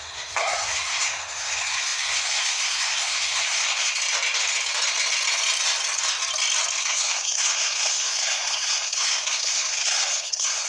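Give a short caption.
Low engine hum with a few metal clicks.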